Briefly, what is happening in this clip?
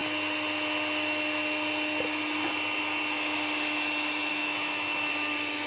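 Philips countertop blender motor running on a thick load of cooked mung beans and coconut milk.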